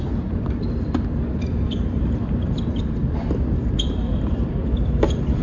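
Irregular sharp knocks and taps, about a dozen, the loudest about five seconds in, over a steady low hum.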